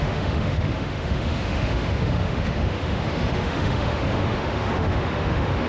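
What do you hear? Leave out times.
Small waves washing on the shore, with wind buffeting the microphone as a ragged low rumble.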